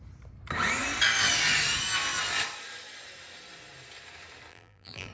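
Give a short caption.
Yellow cordless handheld power saw cutting through metal railing spindles.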